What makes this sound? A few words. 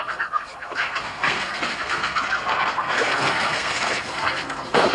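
chicken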